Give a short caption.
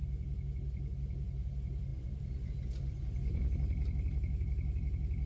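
Dodge Ram 1500 pickup's V8 engine running close by as the truck drives slowly over grass.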